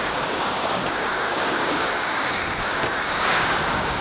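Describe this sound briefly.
Rushing air and a steady high whine from a radio-controlled model glider in flight, picked up by its onboard camera, with wind buffeting the microphone.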